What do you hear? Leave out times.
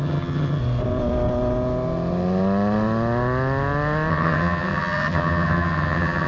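Triumph Street Triple RS three-cylinder engine through an aftermarket Spark exhaust, heard close to the silencer while riding.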